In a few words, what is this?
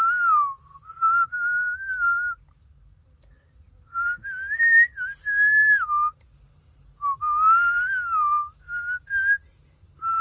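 whistling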